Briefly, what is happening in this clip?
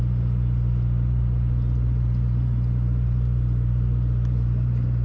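Sportfishing boat's engine running steadily, a deep, even drone that does not change.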